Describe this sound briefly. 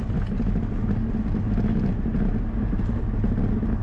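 A small vehicle riding over brick paving: a steady motor hum under the rumble of the tyres on the bricks.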